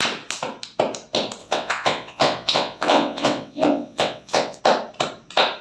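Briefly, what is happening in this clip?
Roti dough being patted flat by hand.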